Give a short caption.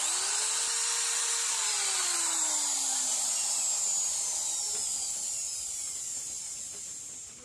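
Corded electric hand drill boring rivet holes through wooden knife-handle scales. The motor's whine rises and falls several times as the speed changes.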